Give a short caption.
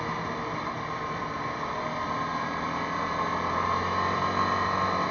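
Yamaha Grizzly 550 ATV's single-cylinder four-stroke engine running under way, heard from the machine itself.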